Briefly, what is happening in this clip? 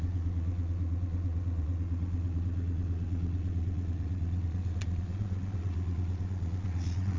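1972 El Camino SS's 454 big-block V8 idling steadily.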